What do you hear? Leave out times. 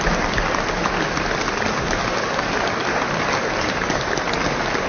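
Audience applauding.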